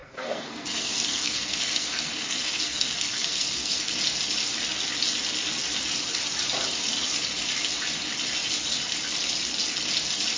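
Shower running: a steady hiss of spraying water that starts abruptly about half a second in.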